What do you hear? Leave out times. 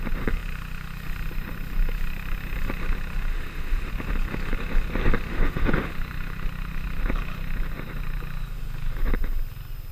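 A snowboard towed behind an ATV sliding over packed snow: a steady low rumble from the board on the snow and the ATV's engine ahead, broken by frequent knocks and scrapes as the board jolts over bumps.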